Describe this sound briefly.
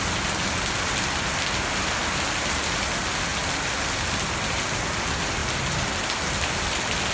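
Steady rain falling on a garden's broad-leaved plants, lawn and swimming pool, an even hiss of many drops with no let-up.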